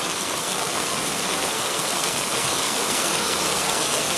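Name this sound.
rain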